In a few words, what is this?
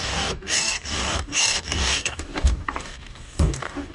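chainsaw file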